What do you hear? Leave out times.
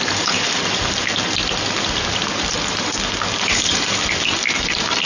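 Spice-marinated chicken pieces deep-frying in hot oil: a steady sizzle full of small, rapid crackles and pops.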